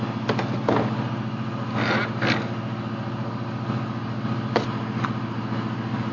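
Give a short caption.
Hammer blows on a steel drift knocking the front wheel bearing out of a Club Car Precedent hub held in a bench vise: sharp metallic strikes, singly and in short runs with long gaps.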